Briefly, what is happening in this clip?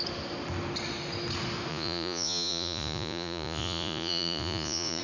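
Basketball game sounds in a sports hall: a ball being dribbled on the wooden court and many short, high squeaks of players' trainers on the floor, with the hall's echo.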